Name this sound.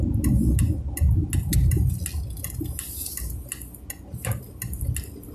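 turn signal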